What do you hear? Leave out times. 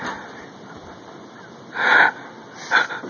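A baby's breathy, excited vocal sounds in short bursts, huffing into a mirror while playing with her reflection.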